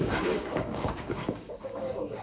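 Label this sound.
dog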